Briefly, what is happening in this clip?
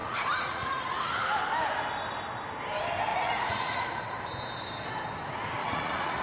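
Indoor volleyball rally in a large, echoing hall: ball hits and bounces, and players' voices calling out over a continuous babble of voices from the surrounding courts.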